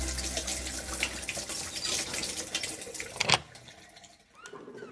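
Tap water running and splashing into a washbasin as hands are washed under it. It cuts off with a sharp splash about three and a half seconds in.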